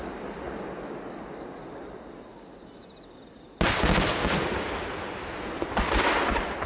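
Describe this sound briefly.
Large 30 cm (No. 10) aerial firework shells, fired six at a time, bursting with heavy booms.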